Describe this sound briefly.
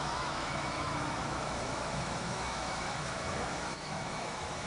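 A steady engine hum with faint crowd voices.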